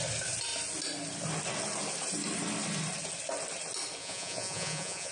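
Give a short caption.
Tomatoes and spice masala frying on low heat in an open pressure cooker, sizzling steadily, while a metal spatula stirs it and scrapes and knocks against the pot several times.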